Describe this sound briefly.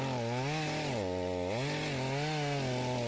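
ZimAni 450 two-stroke chainsaw running at high throttle while cutting into the base of a standing tree trunk, its engine pitch rising and falling as the chain bogs and frees under load.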